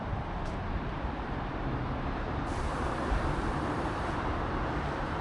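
Road traffic: a steady rush of passing vehicles, with a low engine hum coming in about one and a half seconds in.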